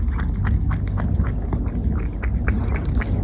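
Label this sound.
cat eating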